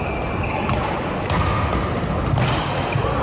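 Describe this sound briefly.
Badminton rally: rackets striking the shuttlecock with sharp clicks, court shoes squeaking briefly on the mat, and players' footfalls thudding, with voices chattering from around the hall.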